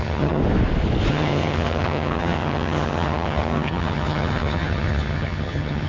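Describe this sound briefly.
Wind buffeting the microphone over the wash of waves against the jetty rocks: a steady, rumbling noise.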